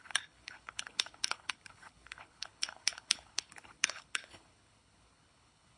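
Plastic spoon stirring a foamy liquid soap mixture in a glass bowl, making rapid, irregular clicks and taps against the glass. The stirring stops about four seconds in.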